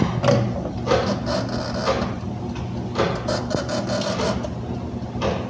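Clicks and rubbing from the plastic control knobs of a halogen convection oven being turned to set it, with a sharper click just under four seconds in.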